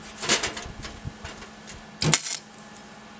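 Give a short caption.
MIG welder tack-welding a thin sheet-steel baffle plate for a homemade lawn-mower muffler.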